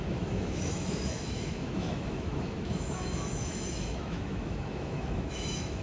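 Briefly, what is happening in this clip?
Ride noise inside a New York City R142-type subway car: a steady low rumble from the running train.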